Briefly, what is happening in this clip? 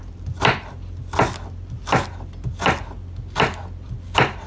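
Kitchen knife chopping a raw carrot on a wooden cutting board, each stroke a sharp knock of the blade through the carrot onto the board.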